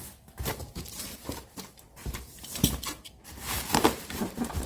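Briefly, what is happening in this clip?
Plastic wrap and bubble wrap crinkling and tearing in irregular bursts, with cardboard rustling, as a parcel is cut open with a box cutter and unwrapped by hand.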